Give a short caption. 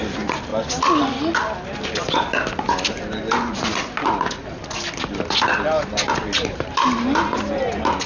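Pickleball paddles striking the hard plastic ball in a rally, a sharp pock again and again at irregular spacing, over the indistinct chatter of spectators.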